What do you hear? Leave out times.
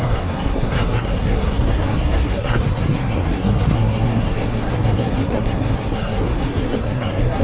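Continuous chorus of cicadas singing in the trees, a steady high-pitched buzz that never breaks.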